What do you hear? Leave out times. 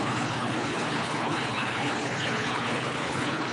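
Steady low mechanical hum with a few faint bird chirps scattered through it.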